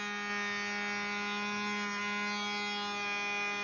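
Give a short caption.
Table-mounted router running with a steady whine.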